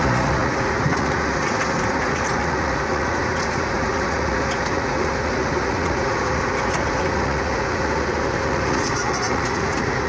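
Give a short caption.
Tata Hitachi excavator's diesel engine running steadily, with a steady whine over it, while the machine is loaded onto a trailer.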